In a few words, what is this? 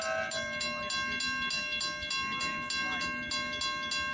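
train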